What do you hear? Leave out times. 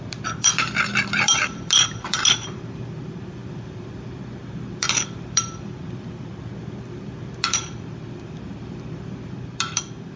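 A metal spoon clinking against the skillet and plates as garlic soy butter sauce is spooned over sliced steak.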